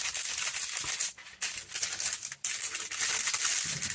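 Ink blending tool being dabbed and scrubbed quickly along the edges of a paper envelope: a fast run of soft taps and paper rustle, with two brief pauses partway through.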